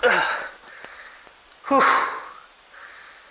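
A man letting out two short grunts of effort with falling pitch, the second louder, while straining on a wrench against a tight connecting-rod nut; a faint click of the tool at the very start.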